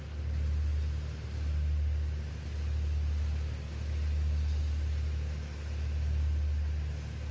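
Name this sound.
boat engine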